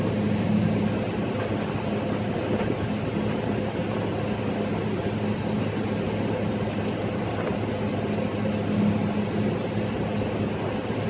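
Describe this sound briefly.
New Holland CR9060 combine running under load while harvesting, heard from inside the cab.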